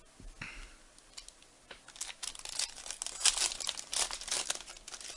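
Foil wrapper of a Panini Contenders baseball card pack being torn open and crinkled by hand: a dense crackly rustling from about one and a half seconds in, loudest near the end, after a soft knock about half a second in.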